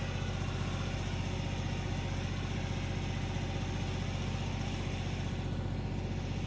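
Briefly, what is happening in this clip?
Kioti DK4510 tractor's diesel engine running steadily.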